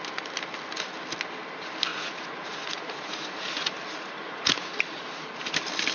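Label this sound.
food wrapping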